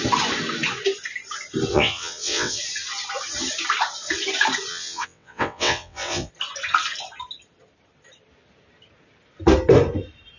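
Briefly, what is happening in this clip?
Tap water running into a stainless-steel kitchen sink during washing up, with dishes and pots clattering.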